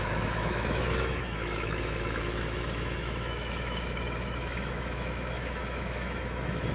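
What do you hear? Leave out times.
Truck-mounted borewell drilling rig running steadily with a heavy engine drone.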